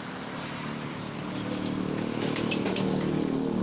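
Motor scooter's small engine running, getting steadily louder, with a few sharp clicks between two and a half and three seconds in.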